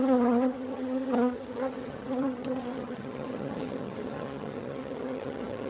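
Honeybees buzzing around an opened hive whose brood chamber is being worked. The hum is steady, louder and wavering in the first second and a half as bees fly close past.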